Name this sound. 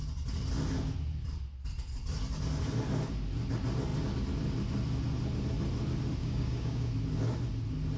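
truck engine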